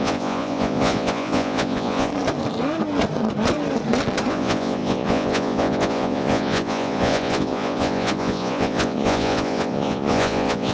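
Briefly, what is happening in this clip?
C7 Corvette's V8 being revved over and over in quick blips.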